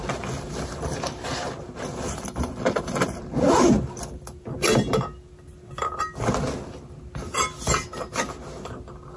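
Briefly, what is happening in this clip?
Handling and packing a backpack: rustling, scraping and rubbing of the bag and things going into it, with several sharp knocks of objects being set down. A faint steady hum runs underneath.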